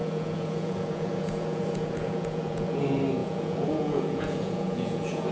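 Steady electric hum of a common-rail injector test bench, holding one even pitch without change.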